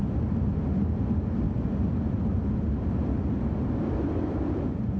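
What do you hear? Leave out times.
Proto25 2.5-inch FPV drone in flight: a steady rush of wind over its onboard camera's microphone, with the motors' hum rising and falling in pitch a few times.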